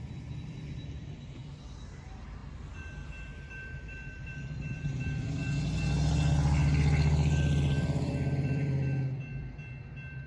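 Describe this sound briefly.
Norfolk Southern GP38-2 diesel locomotives, with EMD 16-645 V16 engines, rumbling as the local train moves slowly on curved track.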